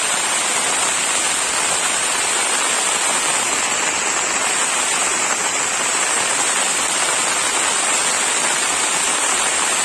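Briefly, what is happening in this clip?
Heavy rain falling steadily: an even, unbroken hiss of rain.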